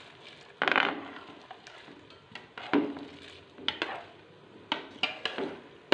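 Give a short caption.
Soaked rice being tipped from a plate into a steel pot of boiling water, with a string of irregular clinks and taps of crockery against the metal pot.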